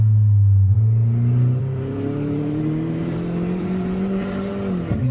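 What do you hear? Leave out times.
Citroën DS5's turbocharged engine accelerating hard through the gears, heard from inside the cabin.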